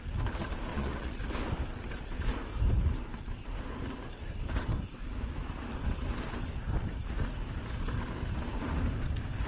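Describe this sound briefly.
Mountain bike riding fast down a dirt trail: tyres rolling over dirt and roots, with the bike's frame and chain clattering at each bump, over a steady low rumble.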